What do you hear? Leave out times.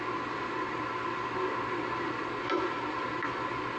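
A heated Phillips screwdriver being pushed through the wall of a plastic jug to make an air hole.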